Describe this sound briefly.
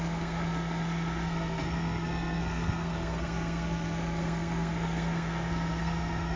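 Mack LEU garbage truck with a Leach rear-loader body idling steadily.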